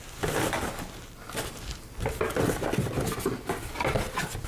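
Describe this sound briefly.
Handling noise from packaging: plastic bags crinkling and cardboard box flaps being moved, with scattered clicks and knocks.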